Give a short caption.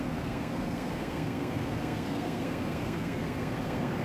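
Dieffenbacher multi-opening hydraulic water press for OSB and its chain-driven loading cage working as strand mats are loaded and the press closes.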